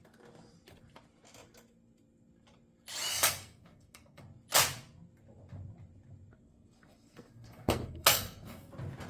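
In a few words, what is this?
cordless drill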